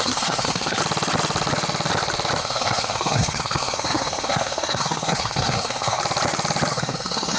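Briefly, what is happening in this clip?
Electric airsoft rifles firing on full auto, a continuous rapid clatter of shots with a few louder cracks standing out.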